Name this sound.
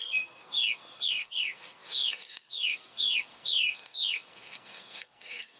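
songbird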